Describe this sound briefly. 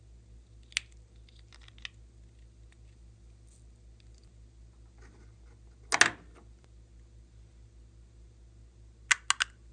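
Plastic makeup compacts and eyeshadow cases being handled and opened by hand: a scattering of sharp plastic clicks and taps.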